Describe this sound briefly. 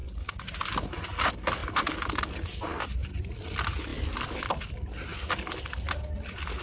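Lumps of dry packed dirt crushed and crumbled between bare hands, with gritty crunching and crackling in repeated bouts as the clods break and loose grit falls back into the bucket.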